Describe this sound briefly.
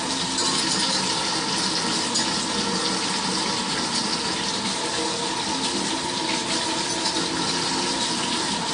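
Kitchen faucet running steadily into a sink while dishes are rinsed by hand.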